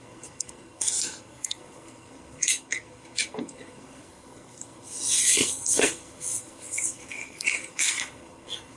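Utility knife slitting the seal on a cardboard box in short scrapes and clicks, then the cardboard box being turned over and its outer sleeve slid off, with a louder swish and knock about five and a half seconds in.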